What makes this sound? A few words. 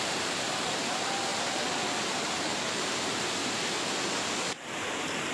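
river rapids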